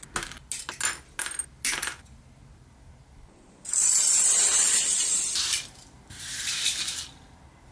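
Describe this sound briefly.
Sprue nippers snipping plastic model-kit parts off their runners: a long irregular series of sharp clicks and snaps, with small parts clattering on the mat.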